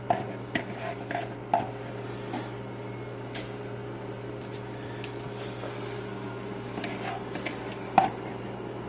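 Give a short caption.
Thick cream of chicken soup being scraped from a bowl with a spatula and spread over pasta shells in a glass baking dish: wet squelching, with a few short taps of the spatula and bowl against the glass, over a steady low hum.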